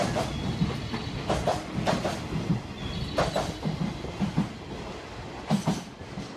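Freight train container wagons rolling past at speed, their wheels clicking over rail joints in uneven clusters, with a faint wheel squeal about halfway through. The clatter eases off as the last wagon passes and moves away.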